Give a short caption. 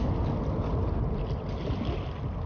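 Small waves lapping and splashing against shoreline rocks, with wind buffeting the microphone.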